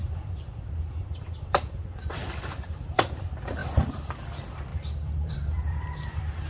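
Sharp snaps and crackling rustles of dry banana leaves and undergrowth being pulled and trampled, a few snaps about a second apart, over a low steady rumble.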